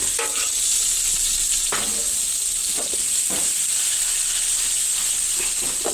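Leftover meat marinade sizzling and frying in a pan: a steady hiss, with a few brief clicks.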